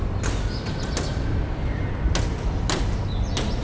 Nancy, France - After the rain